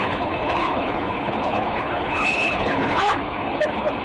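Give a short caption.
Loud, steady din of a bumper-car rink while the cars are running.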